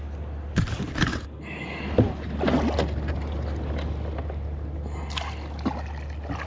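Water splashing and sloshing at the side of a kayak as a hooked chicken grunt is brought to the surface and scooped into a landing net, with a few knocks about half a second in. A steady low hum runs underneath.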